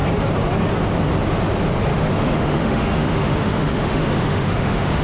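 Steady loud drone of a skydiving jump plane's propeller engines heard inside the cabin, with a constant low hum under a wash of rushing air.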